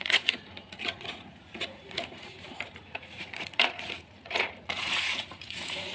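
Clear plastic packaging crinkling as it is handled and pulled off, a run of short sharp crackles with a longer, denser rustle about five seconds in.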